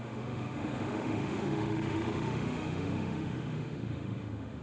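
A motor vehicle passing, swelling to its loudest about two seconds in and then fading.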